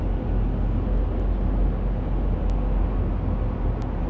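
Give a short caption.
Outdoor traffic and vehicle noise picked up by a security camera's microphone.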